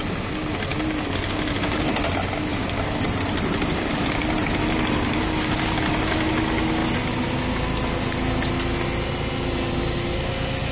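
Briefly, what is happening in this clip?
Case TV380 compact track loader's diesel engine running, its pitch shifting as it works.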